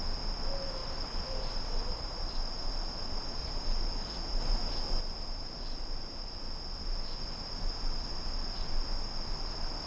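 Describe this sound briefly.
Night insects, likely crickets, keep up a steady, unbroken high trilling. A short two-note hoot.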